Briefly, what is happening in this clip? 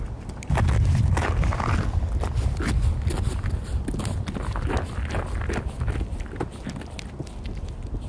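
Irregular crunching and knocking on snow-covered lake ice over a low rumble.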